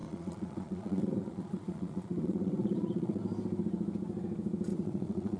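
Motorcycle engine idling close by: a steady, rapid chugging that steps up in loudness about two seconds in.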